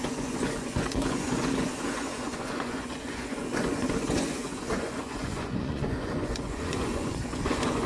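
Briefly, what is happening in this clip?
Mountain bike ridden downhill on a dirt jump trail: a steady rumble of tyres on dirt with a constant hum, broken by many short knocks and rattles from bumps, landings and the bike's chain and frame.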